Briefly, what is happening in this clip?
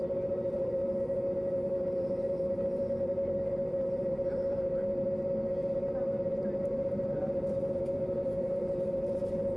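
Steady cabin drone of an Airbus A320neo on the ground: a constant mid-pitched hum with a weaker, lower tone beneath it over a low rumble, unchanging throughout.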